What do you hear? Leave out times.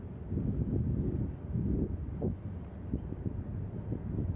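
Wind buffeting a phone's microphone in irregular low gusts over a steady low rumble.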